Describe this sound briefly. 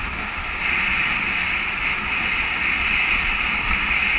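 Wind rushing over the microphone of a camera riding on a moving bicycle, gusting and fluttering, with the steady rush of tyres on an asphalt path.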